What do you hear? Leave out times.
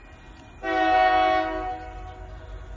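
Diesel freight locomotive's air horn sounding three blasts as it nears a grade crossing, the third the longest, over the low rumble of the locomotive that grows louder.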